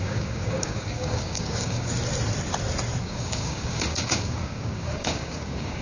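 Metal collar fittings on a dog clinking as it walks past close by: three quick sharp clinks about three and a half seconds in and one more a second later, over a low outdoor rumble.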